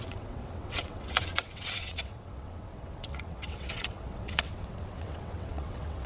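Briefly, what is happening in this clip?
An 1853 Enfield muzzle-loading rifle musket being loaded by hand: scattered metallic clinks and rattles of the steel ramrod and the loading gear.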